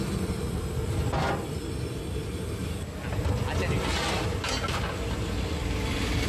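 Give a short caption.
Steady low rumble of a large aluminium pot of dalcha at a rolling boil over the fire, with a few metal clanks as the lid and ladle are handled.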